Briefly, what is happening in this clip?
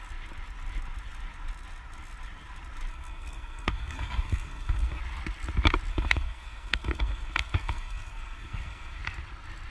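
Road bike ridden at speed on a tarmac path: wind rushing over the microphone and tyre noise on the road.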